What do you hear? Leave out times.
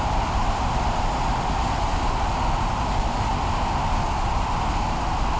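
F/A-18 Hornet's twin jet engines running at full power on the catapult, a loud steady roar.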